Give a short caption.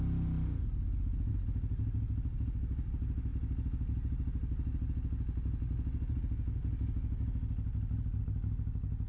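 A freshly tuned-up Ducati motorcycle engine is running at low speed.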